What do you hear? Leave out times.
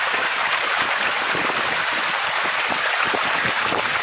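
Running water from a small stream.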